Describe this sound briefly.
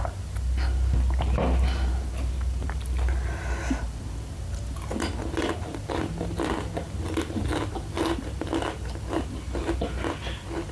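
Close-miked chewing and crunching of crispy fried spicy macaroni.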